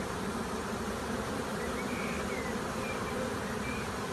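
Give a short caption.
A large swarm of honeybees humming steadily, a dense, even buzz of many bees, as the swarm walks across a sheet into its new hive.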